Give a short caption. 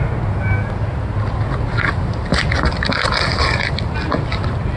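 A disc golfer's feet crunching and scuffing on the tee pad during a backhand drive.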